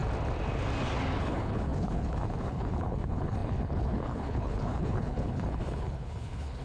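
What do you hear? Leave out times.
Wind noise buffeting the microphone of a bike-mounted camera while a road bike is ridden.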